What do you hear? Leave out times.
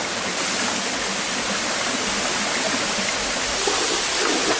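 Steady rush of a small jungle stream and waterfall running over rocks, with a few brief sharper sounds on top.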